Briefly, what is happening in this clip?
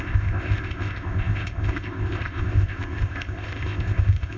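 Steady wind and road rumble from a bicycle riding on asphalt, picked up by a GoPro Hero 2 mounted on the seat post: a loud, unbroken deep drone with hiss above it.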